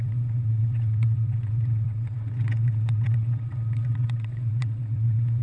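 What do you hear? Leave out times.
Ferry engines droning steadily with a low, even hum.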